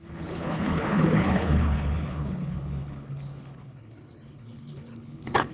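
A motor vehicle running in the background, its rumbling hum swelling and then fading over a few seconds, with one sharp click near the end.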